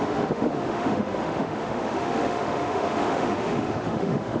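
Wind blowing across the microphone on the deck of a river cruise boat under way, over the rush of water along the hull and a steady low engine hum.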